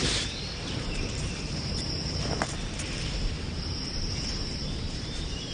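Insects calling in a steady, high, even buzz, with a short rustle at the start and one faint click about two and a half seconds in.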